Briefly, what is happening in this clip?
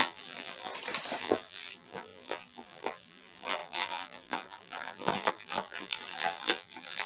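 A Panini Select baseball card box being opened and its wrapped card packs pulled out: a run of crinkling, tearing and rustling of packaging.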